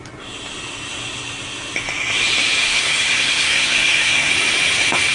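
Vapes being drawn on: air hissing through the e-cigarette atomizers, louder from about two seconds in, with a thin steady whistle over it. Two small clicks come near the end.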